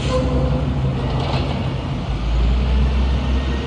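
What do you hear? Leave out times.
Garbage truck working at the curb, heard from down the street: its diesel engine runs steadily, with a dozen or so sharp clanks and bangs spread through, from the lift gear and bins.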